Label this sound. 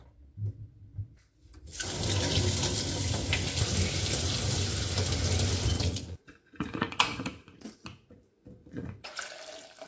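water tap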